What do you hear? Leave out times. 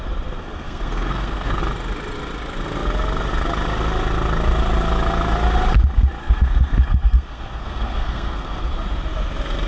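Go-kart running at speed, heard from on board: a motor whine that rises in pitch several times as the kart accelerates, over heavy low rumble and buffeting on the microphone.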